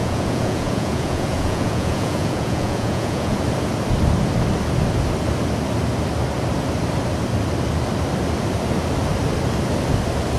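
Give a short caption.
Seawash churning at the stern of a 17,400-ton car ferry under way: a steady, dense rush of wake water.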